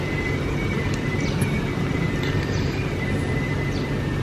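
Outdoor ambience: a steady low hum with a thin, steady high tone, and faint, short, falling bird chirps every second or so.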